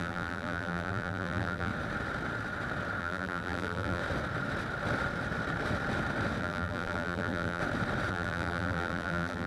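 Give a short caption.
Kawasaki ER-6f's parallel-twin engine running steadily at road speed, mixed with wind rushing over the action camera's microphone.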